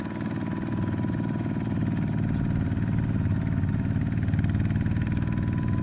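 Single-cylinder diesel engines of Kubota walking tractors running steadily, hauling trailers loaded with sacks.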